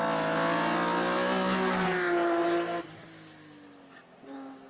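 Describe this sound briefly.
3-litre BMW E30 hillclimb race car at full throttle, the engine revving hard with its pitch climbing and falling as it shifts and brakes for the bends.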